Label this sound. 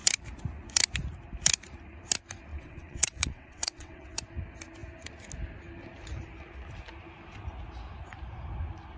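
toy launcher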